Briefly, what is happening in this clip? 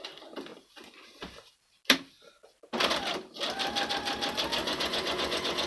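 Electric domestic sewing machine stitching through paper.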